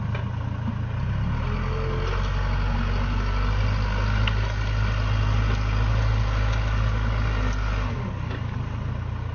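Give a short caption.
Case 580 Super K backhoe loader's diesel engine running under load as its front bucket pushes into brush. The engine note dips and rises again several times.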